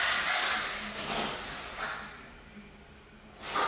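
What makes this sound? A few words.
puppy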